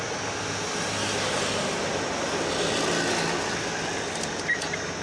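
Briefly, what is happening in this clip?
Diesel engine of a 26 hp Preet mini tractor running as it pulls away.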